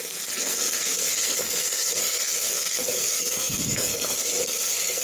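Sliced shallots sizzling steadily in hot oil in an earthenware pot, with a few light scrapes and knocks from stirring.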